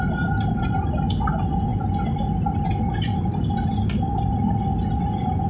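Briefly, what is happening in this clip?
Airliner cabin noise on final approach and landing: a steady rumble of jet engines and airflow with a constant whine.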